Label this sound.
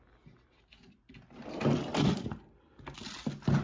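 tool handling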